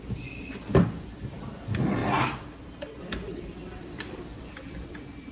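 Handling noise from a copier upper fusing belt assembly on a wooden worktable: a sharp knock about half a second in, a half-second scraping rustle around one and a half seconds in, then a few small clicks.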